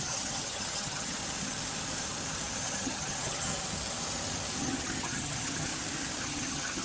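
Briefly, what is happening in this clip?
Bathroom sink faucet running steadily, the water splashing over hair and into the basin as the hair is rinsed under the tap.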